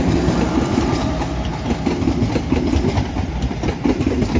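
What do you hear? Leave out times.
Progo passenger train passing close by.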